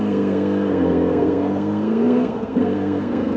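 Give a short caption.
Dirt bike engine running under way on a rough dirt road.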